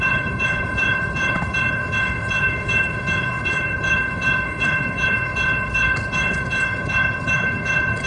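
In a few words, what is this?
crossing bell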